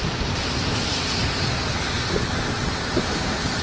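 Steady rushing wind noise buffeting the camcorder's microphone, with a low rumble.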